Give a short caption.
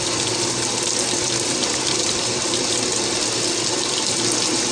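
Old Magic Chef top-load washing machine agitating: continuous sloshing and swishing of water and clothes in the tub over a steady low hum from the machine.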